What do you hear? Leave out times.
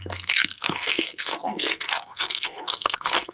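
Crispy breaded fried chicken being bitten and chewed: dense crackling crunches of the fried crust.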